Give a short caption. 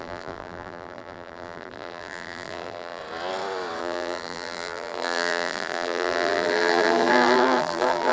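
Dirt bike engines revving up and easing off over and over, the pitch climbing and dropping with the throttle.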